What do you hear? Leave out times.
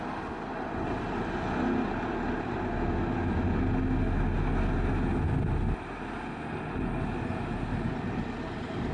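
Motor grader's diesel engine running steadily as its blade spreads loose gravel.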